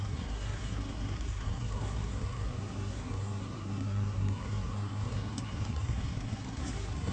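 Car engine running with a steady low hum.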